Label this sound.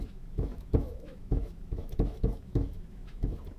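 paintbrush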